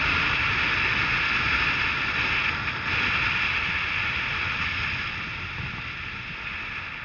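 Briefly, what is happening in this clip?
Wind rushing over the camera's microphone during a descent under an open parachute canopy, steady throughout.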